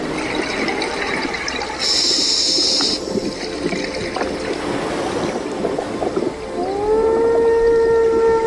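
Scuba diver breathing through a regulator underwater: a short inhalation hiss about two seconds in, then exhaled bubbles crackling and gurgling. Near the end comes a long moaning tone that rises, holds and falls.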